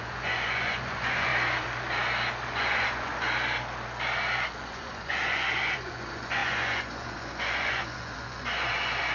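Simulated steam chuffing from the onboard sound system of a Lionel O-gauge 4-8-4 Northern steam locomotive: a regular beat of hissing chuffs, about one a second, as at slow running speed, over a steady low hum.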